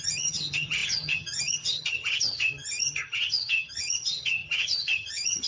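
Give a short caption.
Asian pied starling (jalak suren) singing loudly.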